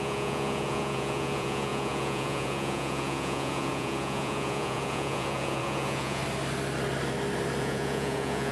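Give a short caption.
Cessna 172's four-cylinder piston engine and propeller running steadily in flight, a constant loud drone heard inside the cabin.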